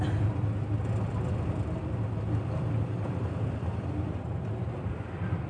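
Steady low drone of a moving bus's engine and road noise, heard from inside the cabin. A vehicle horn starts right at the end.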